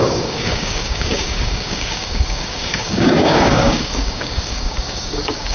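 Steady high-pitched insect chorus, with a breathy whoosh lasting under a second about three seconds in. A last plucked guitar note ends right at the start.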